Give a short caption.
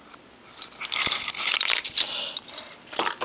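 Small objects handled on a desk: scattered light clicks and rustling.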